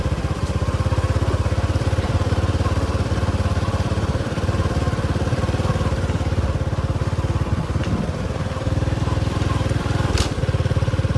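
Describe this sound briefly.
Steady low rumble of wind buffeting the microphone during a bicycle ride, with a faint steady hum throughout.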